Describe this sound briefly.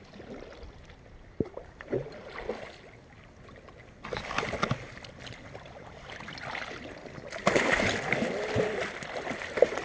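Splashing and sloshing in shallow river water as a hooked coho salmon thrashes at the surface and waders move through the water.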